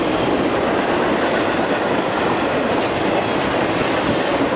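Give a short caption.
Long intermodal freight train of double-stacked containers and highway trailers on flatcars passing close by: a loud, steady rolling rumble of steel wheels on the rails, with a few sharp clicks.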